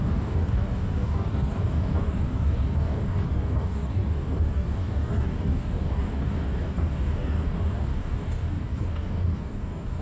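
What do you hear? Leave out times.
Steady low mechanical rumble in a metro station with a faint steady high whine.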